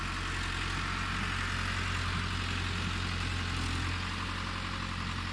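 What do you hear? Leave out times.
Diesel engine of a Powertrac Euro tractor idling steadily.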